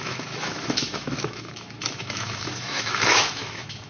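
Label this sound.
plastic wrap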